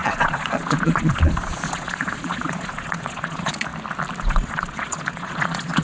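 Venison stew simmering in a cast-iron dutch oven over charcoal, faint, with many small irregular bubbling pops, while tomato sauce is poured in from a carton.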